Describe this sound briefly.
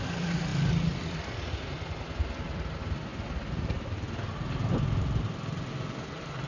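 Street traffic.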